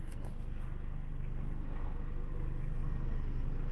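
Car engine idling, a steady low rumble that grows slightly louder toward the end.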